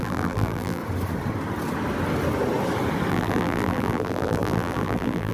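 Steady road traffic running on a highway, a little louder in the middle of the stretch.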